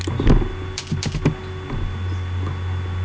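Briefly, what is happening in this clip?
Computer keyboard and mouse clicks.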